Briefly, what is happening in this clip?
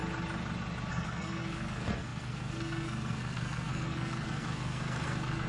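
A vehicle engine idling steadily, most likely the ute parked by the kiosk.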